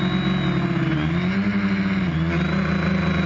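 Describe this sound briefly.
Quadcopter's electric motors and propellers buzzing in flight, heard on board the craft, the pitch rising and falling again and again as the throttle changes, with a steady high whine above.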